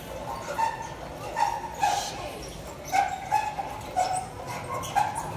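A puppy barking in a string of short, high yaps, about eight of them.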